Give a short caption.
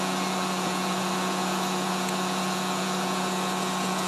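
Electric slide-out motors of a 2014 Newmar Dutch Star motorhome running with a steady buzzing whine as the full-wall slide moves, the motors just retimed and reprogrammed to cure a slide that would not close properly.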